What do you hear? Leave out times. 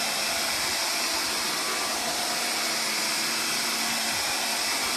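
Stick vacuum running on carpet.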